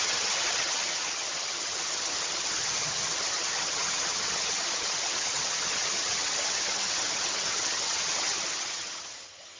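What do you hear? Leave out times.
Tall mountain waterfall pouring down a rock face, heard close up from its plunge pool: a loud, steady rushing hiss.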